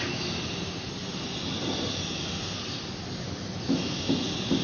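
Steady mechanical hum and hiss of a metal-cutting band saw workstation, with three light metal knocks near the end as the workpiece is clamped in the saw's vise.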